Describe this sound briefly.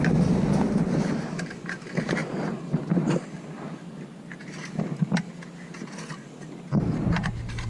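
Rustling and handling noise from an angler moving about and handling gear, with scattered knocks, clicks and scrapes.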